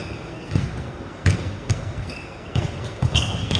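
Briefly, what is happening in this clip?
Indoor volleyball play.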